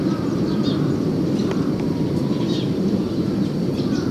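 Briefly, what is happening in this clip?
Small birds chirping in short, high notes scattered throughout, over a steady low rushing background noise, with a couple of sharp clicks.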